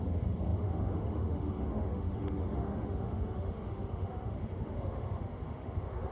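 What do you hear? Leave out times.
V-22 Osprey tiltrotor aircraft flying overhead: a steady, deep rotor throb with rapid blade pulsing.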